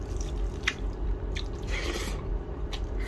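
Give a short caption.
A person eating by hand: chewing with wet mouth smacks and irregular short clicks, along with fingers mixing and squishing rice on a steel plate.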